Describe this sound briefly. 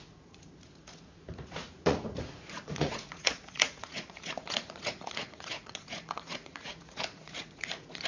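Plastic film crinkling and tearing as a supermarket punnet of shiitake mushrooms is unwrapped.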